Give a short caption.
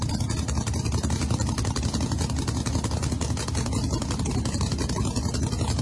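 Drag-race car engines idling at the starting line with a heavy, steady low rumble.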